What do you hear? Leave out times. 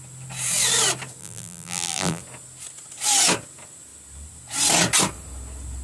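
Cordless drill/driver sinking 2-inch screws into pine bed-platform slats.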